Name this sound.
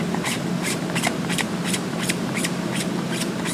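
kitten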